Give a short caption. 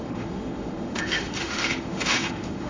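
Thin-walled steel square tubes clinking and clanking against a steel welding table as they are handled and set in place.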